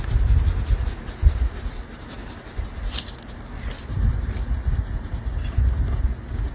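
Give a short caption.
An orange colored pencil scratching back and forth across sketchbook paper, shading in diagonal strokes.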